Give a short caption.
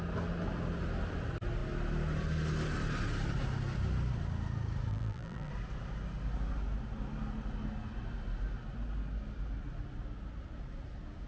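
Motor vehicles passing on a narrow street.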